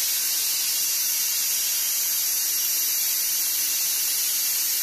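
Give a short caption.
Angle grinder with a cut-off disc cutting through steel angle bar.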